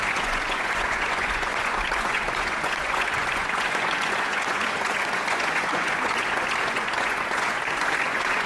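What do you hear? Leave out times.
Audience applauding steadily, the clapping slowly fading.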